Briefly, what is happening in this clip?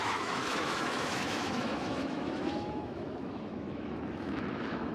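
Jet aircraft flying past overhead.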